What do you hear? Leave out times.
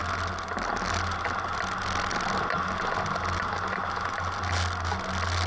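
Steady rush of airflow over a hang glider and its wing-mounted camera in flight, with scattered short clicks and rattles.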